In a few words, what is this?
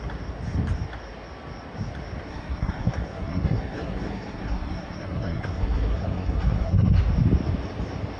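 cricket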